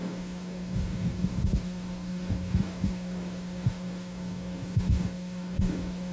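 Steady low electrical hum from the hall's sound system, with about ten soft, irregular low thumps scattered through it.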